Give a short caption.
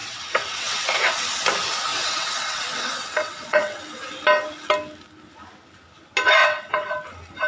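Cooked bean paste sizzling in a hot pan while a spatula scrapes it out into a bowl.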